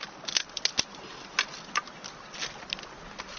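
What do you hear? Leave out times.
Dry sticks and stones being handled and set down by hand: irregular clicks, knocks and light rustling, with short quiet gaps between.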